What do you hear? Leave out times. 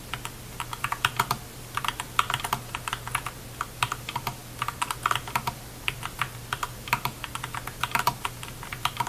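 Continuous fast typing on a backlit computer keyboard: a rapid run of key clicks with a few brief pauses, over a faint steady low hum.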